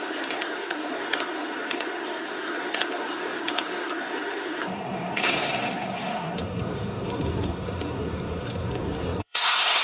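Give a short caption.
Angle grinder with a thin cutting disc slicing through a stainless steel sheet.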